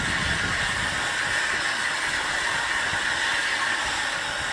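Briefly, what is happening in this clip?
Steady hiss of steam from the standing LMS Royal Scot class 4-6-0 steam locomotive 46115 Scots Guardsman, with irregular low rumbles underneath.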